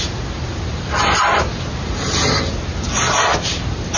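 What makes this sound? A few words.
marker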